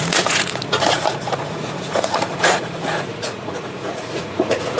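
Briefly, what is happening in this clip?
Cellophane wrap and cardboard of a trading card box being torn and handled, crinkling and rustling with small clicks.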